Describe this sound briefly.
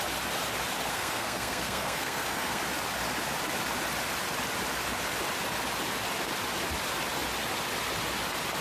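Escondido Falls' thin cascades running down a steep mossy rock face, giving a steady, even rush of falling, splashing water.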